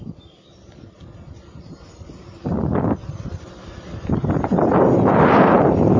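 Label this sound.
wind noise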